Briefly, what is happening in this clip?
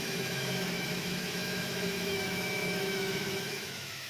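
Corded electric drill running at full speed into the ceiling.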